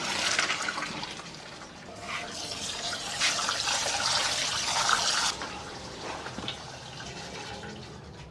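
Boiled macaroni and its cooking water poured from a pot into a plastic colander, the water splashing through into the sink, then tap water running onto the pasta to rinse it. The water sound drops sharply about five seconds in.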